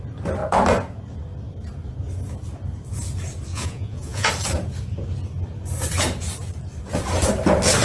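Clear plastic wrapping on a boxed model crinkling and rustling as hands handle and pull at it, with one sharp knock about half a second in. The crinkling turns dense and continuous over the last three seconds.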